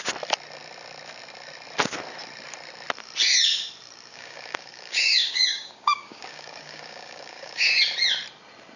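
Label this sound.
parrot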